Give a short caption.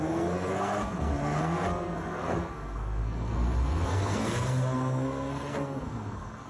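Skoda Octavia 1.8 turbo four-cylinder running through a tuned exhaust with the resonator removed, a bass muffler and a Helmholtz resonator.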